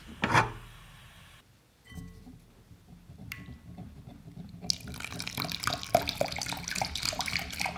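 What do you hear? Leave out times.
Warm milk poured in a thin stream into a glass bowl of beaten eggs while a wire whisk stirs, the whisk's wires ticking rapidly against the glass.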